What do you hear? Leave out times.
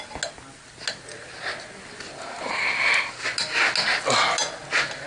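Metal parts being handled on a steel axle.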